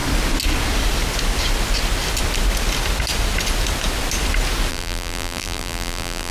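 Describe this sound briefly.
Scattered small clicks and clinks of metal climbing hardware, carabiners and rappel gear being handled at an anchor, over a low rumble.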